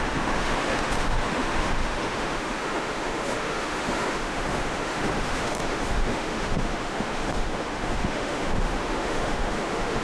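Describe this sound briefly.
Shallow creek running steadily over rocks, with a few light snaps and steps from people walking through brush.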